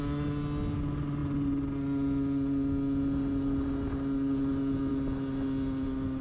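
Small two-stroke 50cc moped engine buzzing at steady high revs while cruising. Its pitch rises slightly in the first second, then holds even.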